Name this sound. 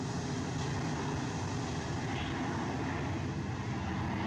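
jet airliner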